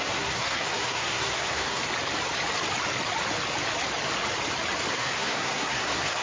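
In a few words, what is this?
stream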